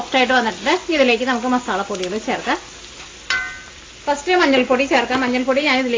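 Wooden spatula scraping around a wok as it stirs sliced onions frying and sizzling in oil. The stirring stops for about a second and a half midway, leaving only the sizzle, then starts again.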